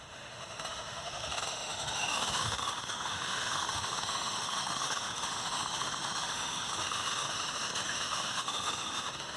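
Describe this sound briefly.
A toy-grade New Bright 1/24-scale RC truck driving over loose pebbles: its small electric motor and plastic gearbox whir and rattle as the tyres roll over the stones.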